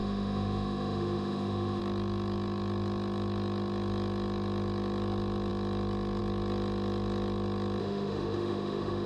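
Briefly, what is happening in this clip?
Capsule coffee machine's pump running with a steady hum while brewing a Dolce Gusto capsule into the cup.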